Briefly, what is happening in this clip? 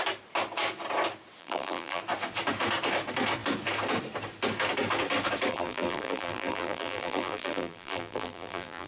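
Rapid, irregular metallic clicking and rattling of a bolt being turned by hand into a freshly set nut rivet (rivet nut) in a van's sheet-metal wall rail, testing that the rivet holds.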